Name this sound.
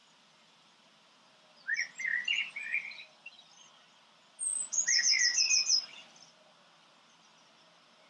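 bird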